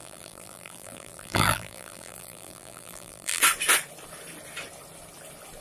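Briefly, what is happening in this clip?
A few short clinks and knocks of kitchen utensils against a metal cooking pot while spices are spooned into a curry.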